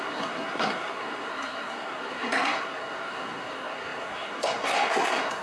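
Lid of a Power Pressure Cooker XL being set back on and twisted shut. There is a light click, a brief scrape a couple of seconds in, then a quick run of louder clunks near the end as the lid locks into place.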